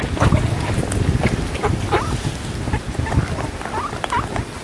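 Water birds calling: a scattering of short, squeaky, pitch-bending calls over a low rumble.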